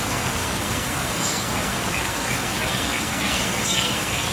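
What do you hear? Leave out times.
Outdoor nature ambience: a steady rush of water with small birds chirping throughout.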